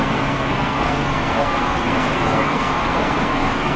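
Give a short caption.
Tsukuba Express TX1000 series electric train running at a steady speed, heard from inside the car: an even rail and running noise with faint, steady motor tones.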